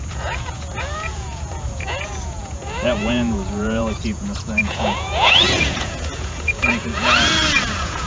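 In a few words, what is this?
RC plane motor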